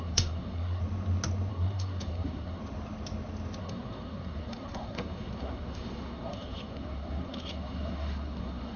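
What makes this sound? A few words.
screwdriver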